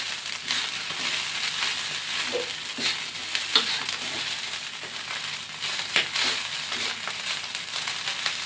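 Egg fried rice sizzling in a hot wok while a metal ladle stirs and turns it, with a few sharp scrapes and clinks of the ladle against the pan. The rice is nearly done.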